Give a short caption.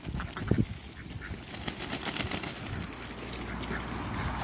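A mixed flock of Muscovy ducks and geese dabbling and splashing in a shallow puddle, bills clicking in the water.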